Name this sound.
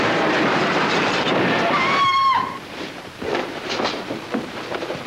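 crash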